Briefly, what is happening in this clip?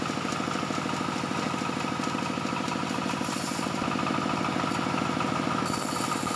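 Sawmill saw running and cutting teak planks: a loud, steady machine noise with a continuous whine. The high hiss drops away and returns a few times as the cut changes.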